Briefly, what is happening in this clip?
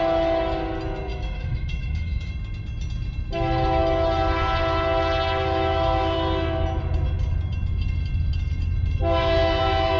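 San Joaquin Valley Railroad freight locomotive's chord horn sounding the grade-crossing signal: two long blasts and a short one.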